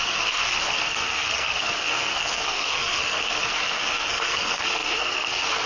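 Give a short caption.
Spiced yogurt masala sizzling and bubbling steadily in oil in a kadhai as fried paneer cubes sit in it, with a few faint ticks.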